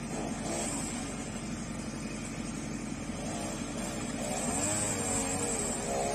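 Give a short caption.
A backhoe's diesel engine running steadily.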